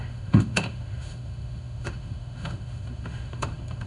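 Light plastic clicks and taps as the tether between an American Flyer FlyerChief locomotive and its tender is fitted back into its socket, a handful of separate clicks spread over the few seconds.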